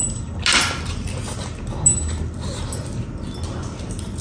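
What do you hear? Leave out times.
Stacked metal bracelets and rings jangling and clinking as bare hands pick through fish on a plate.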